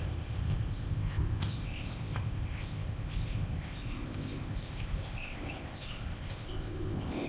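Outdoor garden ambience: scattered short bird chirps over a steady low rumble, with a couple of faint clicks.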